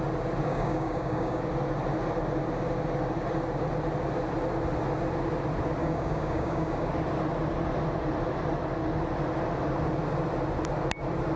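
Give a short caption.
Steady mechanical drone of a large container ship's machinery heard on deck: a low rumble with a constant hum over it.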